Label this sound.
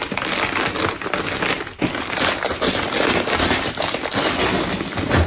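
plastic bag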